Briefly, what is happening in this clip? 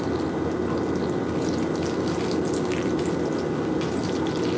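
Red wine poured from a bottle into a glass bowl of cereal: a faint trickle with small scattered ticks over a steady low hum.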